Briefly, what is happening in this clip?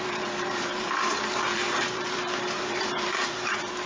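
Vertical slow (masticating) juicer running, its motor giving a steady low hum while the auger crushes carrot and apple pieces.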